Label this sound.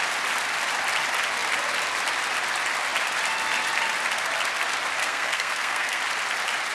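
audience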